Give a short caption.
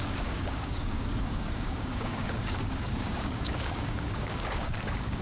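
Wind buffeting the microphone over small waves lapping at the water's edge, with scattered small splashes and ticks.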